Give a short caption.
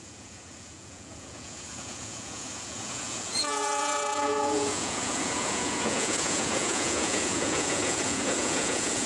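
Empty cement freight train running through a station without stopping. Its approach grows louder.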